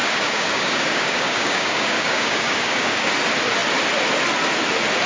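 A strong waterfall pouring down, heard up close as a steady, even rush of water.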